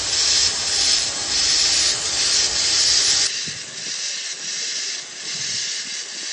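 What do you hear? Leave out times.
Steam hissing steadily from standing Fowler steam locomotives.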